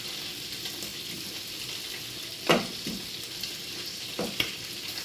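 Strips of bacon sizzling in their fat on a griddle, a steady hiss. Two sharp clicks stand out, one about halfway through and another near the end, as the bacon is handled and flipped.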